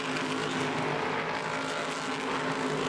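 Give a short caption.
A field of NASCAR Whelen Modified Tour race cars running on the oval, their V8 engines blending into a loud, steady drone whose pitch rises and falls as cars go by.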